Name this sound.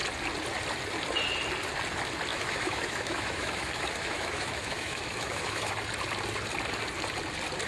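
stream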